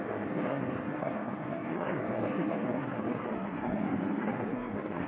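Airplane flying over, its engines making a loud, steady noise.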